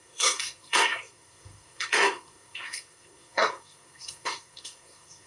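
Metal spoon clinking and scraping against a metal frying pan while stirring a simmering soup: about half a dozen separate knocks at uneven intervals, the loudest near the middle.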